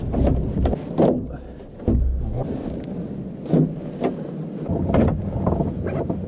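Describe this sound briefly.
Irregular knocks and clicks at an uneven pace.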